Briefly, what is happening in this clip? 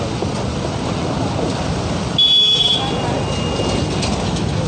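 Traffic noise from vehicles backed up in a jam: engines running steadily.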